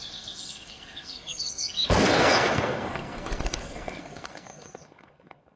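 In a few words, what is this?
gunshot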